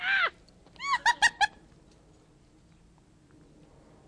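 A dog giving one whiny, rising-and-falling yelp, then about a second in a quick run of four short, high barks, excited and asking for more of the branch game.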